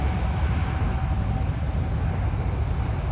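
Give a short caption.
Boeing 747-8's four GEnx engines spooling up to takeoff thrust.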